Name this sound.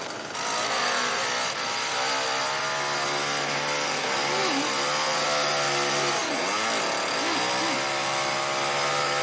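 chainsaw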